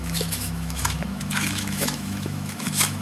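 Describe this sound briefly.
Small plastic zip-lock bags and a clear plastic case crinkling and clicking as they are handled: a scatter of short crackles and taps.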